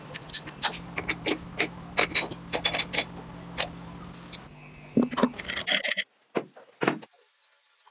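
Small metal gearbox and engine parts of a Vespa scooter clinking and tapping as they are handled and fitted, a quick run of sharp clinks over a steady low hum. The hum stops about six seconds in, leaving a few separate clicks.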